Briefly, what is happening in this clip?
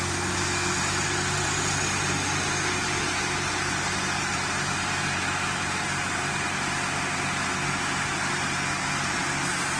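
Luzhong 1004A tractor's diesel engine running steadily at a constant speed while the tractor sits on a roller test bench, with a thin steady whine above the engine note.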